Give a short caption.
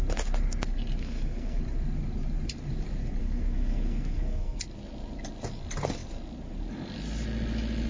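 Car engine and tyre rumble heard from inside the cabin as the car climbs a steep dirt road in first gear.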